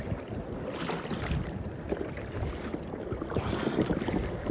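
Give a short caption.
Kayak paddle strokes splashing through choppy sea water, with wind on the microphone.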